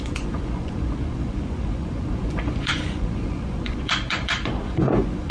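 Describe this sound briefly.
Clicks and knocks from a handheld flat iron being handled.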